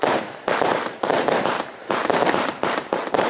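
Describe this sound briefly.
Vulcan 'Intense' multi-shot firework barrage firing in rapid succession.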